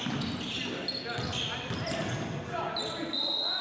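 Live basketball game sound in a large gym: the ball bouncing on the hardwood, sneakers squeaking on the floor, with a longer squeak about three seconds in, and players' voices calling out, all with the hall's echo.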